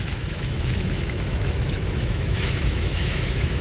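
Breaded straw mushrooms shallow-frying in hot oil in a nonstick pan on their second fry to golden and crisp: a steady sizzle that swells for about a second past the middle, over a low steady rumble.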